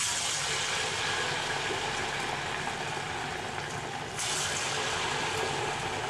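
Sago bonda batter dropped by the spoonful into hot oil, setting off loud sizzling at once; a second sudden surge of sizzling comes about four and a half seconds in.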